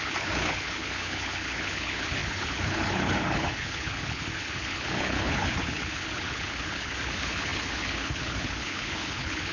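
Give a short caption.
Land Rover Discovery's engine running at low revs as it crawls over a rocky track, with stones clicking and knocking under the tyres.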